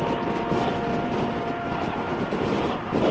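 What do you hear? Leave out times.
Harley-Davidson motorcycle running at road speed, with heavy wind buffeting on the microphone.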